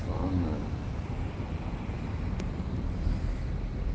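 Steady low rumble with a hiss over it, with a few words spoken in the first second and a single click about two and a half seconds in.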